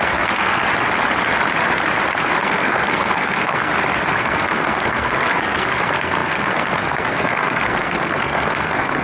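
A crowd of people applauding with steady hand-clapping, easing off slightly near the end.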